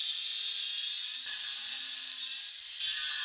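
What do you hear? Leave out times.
Angle grinder with a thin cut-off disc cutting slots into a hardened steel file to form serrations, the pitch of the disc wavering as it bites.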